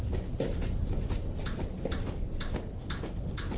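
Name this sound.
ticking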